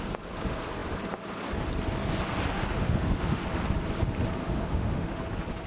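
Headwind buffeting the microphone on a sailboat's deck, gusting unevenly, with water rushing past the hull.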